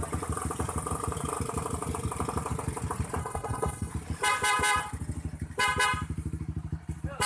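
Newly fitted Bosch Strider motorcycle horn sounded in three short blasts in the second half, the last one near the end, over the Honda CB150R's single-cylinder DOHC engine idling steadily.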